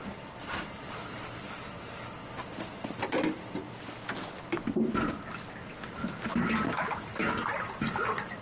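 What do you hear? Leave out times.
Cooking oil pouring and glugging from a large metal tin of canola oil into a big steel wok, in irregular gushes.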